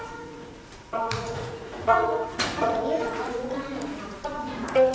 Pupils are for violin tuning, Zoom H6